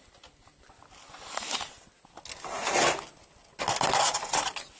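Handling noise: rustling and scraping in three bursts, the loudest about four seconds in.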